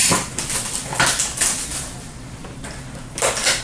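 Cardboard hockey card boxes being handled: a few short knocks, scrapes and rustles as a box is picked out of a bin of boxes and its flap worked open. The loudest knock comes just after the start.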